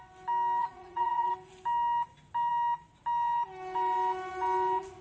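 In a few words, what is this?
level crossing, train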